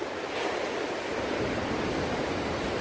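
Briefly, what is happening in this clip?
Ocean surf: waves breaking and washing in a steady hiss of foaming water.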